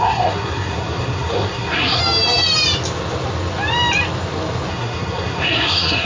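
A domestic cat meowing three times: one long meow of about a second, then two short ones, the last near the end.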